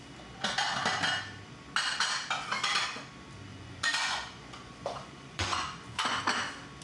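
Kitchen bowls and dishes clinking and clattering as a bowl is taken from a wall cabinet and set on the counter: a series of about seven separate sharp knocks, each with a short ring.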